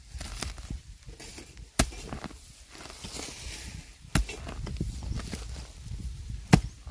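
Three sharp strikes of a bladed hand tool, about two and a half seconds apart, with rustling and scraping between them: bamboo shoots being dug out.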